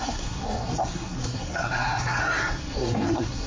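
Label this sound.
rooster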